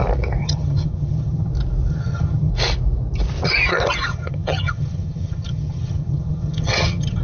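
A sick man coughing several times, short separate coughs spread out, with the loudest sharp cluster about three and a half seconds in.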